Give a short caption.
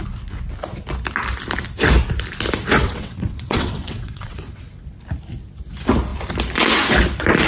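Hands stretching, folding and squeezing a large mass of slime mixed with clay, making sticky crackling and popping.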